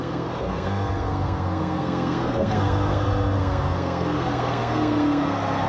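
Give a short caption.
Ducati 959 Panigale's Superquadro V-twin accelerating at speed, its pitch climbing and dropping back several times as it shifts up through the gears.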